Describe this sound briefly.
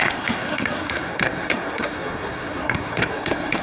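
Sharp, quick taps of a hammer on a knife blade driven into the top of a sawn-off cherry stock, splitting the wood for a cleft graft. The taps come in two runs of about eight each.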